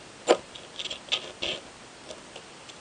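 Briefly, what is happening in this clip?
Metal parts of a radial engine model kit clicking and clinking together as the ring gear and crankshaft parts are fitted into the crankcase.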